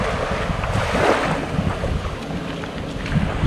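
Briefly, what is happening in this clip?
Small waves washing up and draining back on a sandy shore.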